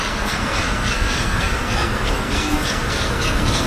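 Birds calling over and over in short calls, over a steady low rumble.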